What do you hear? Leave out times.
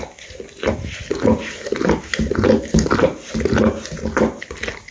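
Golden retriever licking and grooming his front paw, close up.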